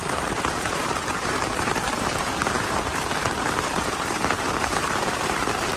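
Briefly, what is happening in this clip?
Steady rain drumming on an umbrella held just overhead: a dense, even patter of drops on the fabric.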